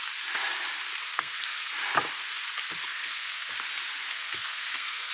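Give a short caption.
Steady rain hissing on the forest leaves, with scattered light knocks of footsteps on wooden deck stairs.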